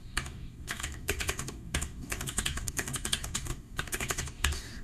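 Typing on a computer keyboard: quick runs of key clicks with short pauses between them.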